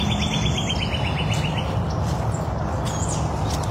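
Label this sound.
bird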